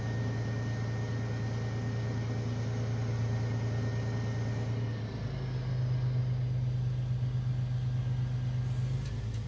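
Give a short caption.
Boom truck's diesel engine, revved up to drive the crane, running steadily under load with a steady high whine.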